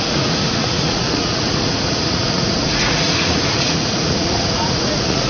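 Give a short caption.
Woodmaster WM-1325RBS CNC router's spindle running with a steady high whine as it mills through a wood panel, with the dust extraction running.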